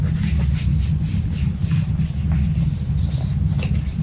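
Soft rustling and flicking of paper as the pages of a small guidebook are leafed through, over a low steady hum.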